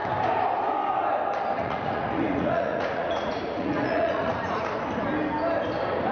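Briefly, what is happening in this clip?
Basketball being dribbled and bounced on a hardwood gym court during live play, amid continuous chatter and calls from spectators and players.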